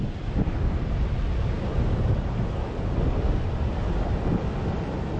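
Wind buffeting the action camera's microphone: a steady, dense low rumble.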